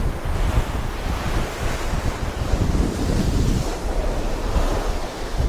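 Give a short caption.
Sea surf breaking and washing over rocks along a rocky shoreline, a continuous churning wash. Wind buffets the microphone, adding a heavy low rumble.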